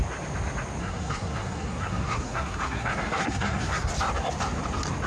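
German Shepherd panting quickly around a tennis ball held in its mouth, the breaths becoming clear about one and a half seconds in and growing louder as the dog comes close.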